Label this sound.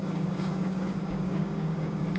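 headset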